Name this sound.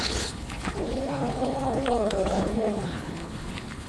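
cat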